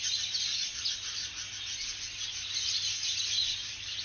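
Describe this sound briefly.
Many budgerigars chattering together in a breeding aviary: a constant, many-voiced high-pitched chirping and twittering.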